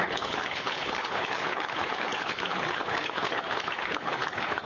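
Audience applauding: dense, steady clapping that stops abruptly at the end.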